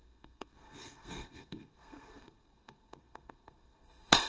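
Apple Pencil tip tapping lightly on an iPad's glass screen while writing, a string of small clicks, with a soft breathy sniff or exhale about a second in. Near the end comes one loud, sharp hand clap.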